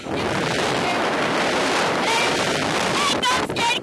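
Loud wind rush over an onboard camera microphone as a slingshot reverse-bungee ride capsule flies, starting suddenly just after the start. From about two seconds in, the riders scream and laugh over it.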